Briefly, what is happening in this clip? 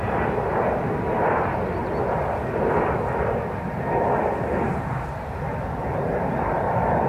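Airliner passing overhead.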